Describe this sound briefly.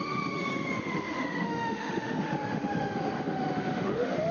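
Fire truck siren heard from inside the cab over engine and road noise. A long wail falls slowly in pitch, rises and falls again.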